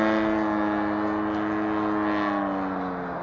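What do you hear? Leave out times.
Hangar 9 Extra-300X radio-controlled aerobatic plane with a GP-123 engine flying, its engine and propeller heard as one steady pitched note.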